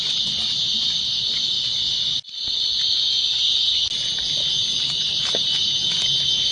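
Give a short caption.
Steady high-pitched chorus of night insects such as crickets, broken by a few sudden cuts.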